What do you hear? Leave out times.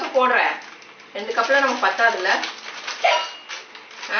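Clinks and rustling of a plastic flour packet knocking against a mixer-grinder jar as wheat flour is poured in, under voices that keep coming and going.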